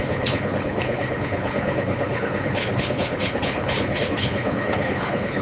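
Steady low rumbling background noise. Two short clicks come near the start, and a quick run of about eight light ticks comes past the middle.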